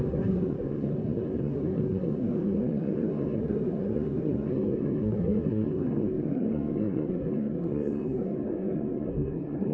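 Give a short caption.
A car's steady engine hum and tyre rumble, heard from inside the cabin while driving at a constant speed.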